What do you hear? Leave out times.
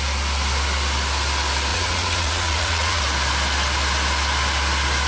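Steady hiss of steaks sizzling between the closed hot plates of a Tefal OptiGrill GC702D16 electric contact grill, with a steady low hum underneath.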